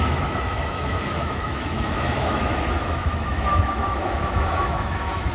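Airbus A320's IAE V2500 jet engines at approach power as the airliner lands, a steady jet roar with a low rumble and a high whine that falls slightly in pitch.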